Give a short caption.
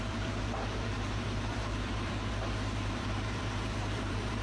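An engine running steadily, an even low hum under a wash of noise.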